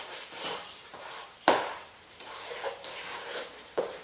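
Hand mixing a wet, sticky sourdough dough in a stainless steel bowl: irregular soft squelching and scraping, with a sharp knock about one and a half seconds in and another at the end.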